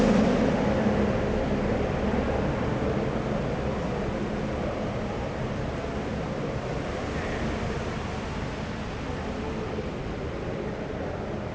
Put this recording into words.
Merida - Mexique, Un espace sonore empli de quiétude à l'intérieur du "Passage de la Révolution"